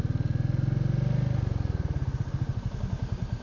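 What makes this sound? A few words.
motorcycle engine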